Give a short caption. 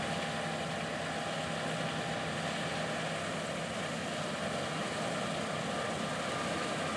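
Engines running steadily: a continuous loud mechanical hum with a few held whining tones above it.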